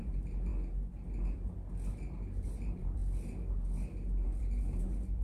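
Steady low rumble of a funitel (double-cable detachable) gondola cabin running along its haul ropes, heard from inside the closed cabin, with a faint high tone that comes and goes.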